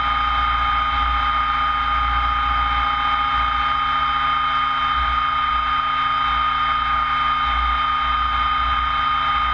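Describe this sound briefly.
Mikado Logo 600 SX electric RC helicopter heard from a camera on its own frame: a steady high motor-and-gear whine with the rotor turning.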